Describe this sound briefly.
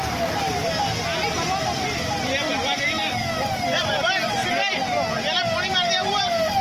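Emergency vehicle siren in a fast yelp.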